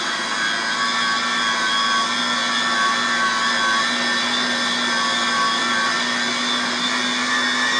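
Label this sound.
meat grinder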